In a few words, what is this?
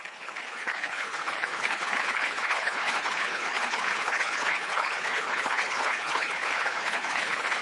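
applause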